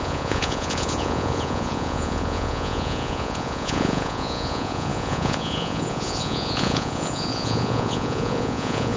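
Garden ambience: scattered short, high bird chirps over a low steady hum and background noise, with a few faint clicks.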